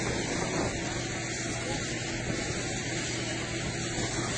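An engine running steadily with a low hum, over a rough noisy haze.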